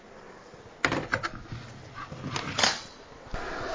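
Skateboard wheels start rolling on concrete about three and a half seconds in, a steady rolling noise. Before that come a few sharp knocks and clicks.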